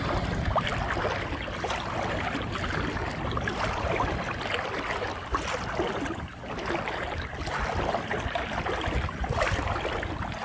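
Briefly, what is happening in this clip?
Floodwater sloshing and swishing around a person's legs as they wade through it, in an uneven run of splashes.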